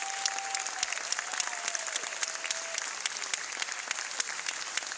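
Audience applauding with dense, steady clapping. A long, held high call from the crowd rises over the clapping in the first half.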